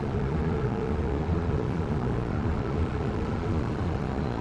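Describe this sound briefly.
Steady, even rumble of vehicle noise with a faint steady hum, without any distinct event.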